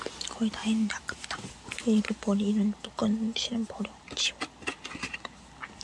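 A woman's soft, murmured voice in short broken phrases, too low to make out, with small sharp clicks and rustles of hands handling fabric and scissors.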